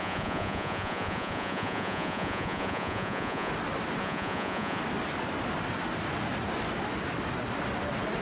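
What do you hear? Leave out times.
Small sea waves breaking and washing up onto a sandy beach, a steady surf wash.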